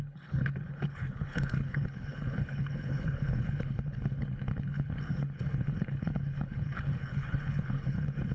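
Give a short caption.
Mountain bike running down a rough dirt singletrack: wind buffets the action camera's microphone as a steady low rumble, while the tyres and bike frame rattle and knock over rocks and roots.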